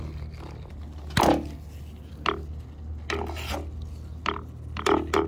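Diagonal cutters gripping and working a broken blind rivet out of an RV awning roller tube: metal-on-metal clicks and scrapes, one sharp snap about one and a half seconds in and a quick run of clicks near the end, over a steady low hum.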